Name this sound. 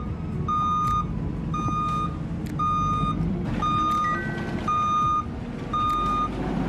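backhoe loader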